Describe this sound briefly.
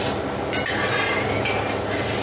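Metal spoon clinking and scraping against a metal kadhai while stirring sugar into water as it dissolves into syrup, a few separate clinks over a low steady hum.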